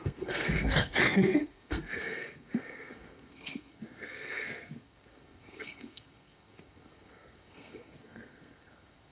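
A St. Bernard breathing heavily after the effort of hauling itself up onto a bed: a few loud breaths that die away by about five seconds in. A person laughs about a second in, the loudest sound.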